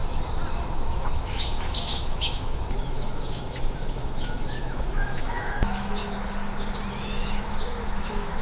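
Insects trilling steadily in one high, unbroken tone, with short bird chirps scattered over it and a low rumble underneath.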